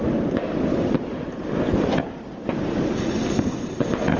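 Scattered firework pops and cracks over a steady rush of wind on the microphone. From about three seconds in, a lit firework fuse hisses as it sparks.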